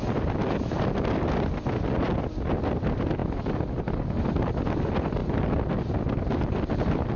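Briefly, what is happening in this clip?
Heavy wind buffeting the microphone of a small open boat under way at sea, over the steady rush of water and the boat's running noise.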